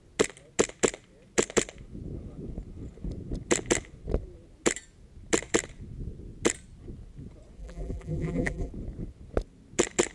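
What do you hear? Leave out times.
Custom-built Tokio Marui Hi-Capa 5.1 gas blowback airsoft pistol firing: sharp cracks of the shot and slide cycling, mostly in quick pairs and short strings.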